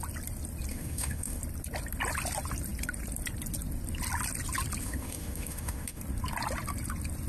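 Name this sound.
water splashing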